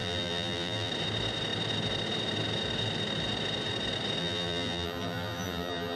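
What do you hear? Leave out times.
Metal lathe running and cutting metal: steady machine noise with a steady whine.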